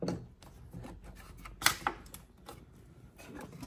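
Hard plastic clicks and knocks as a cable connector is handled and seated in the port of an EcoFlow Delta Pro Ultra power station: a few sharp clicks, the loudest just under two seconds in, with lighter taps between.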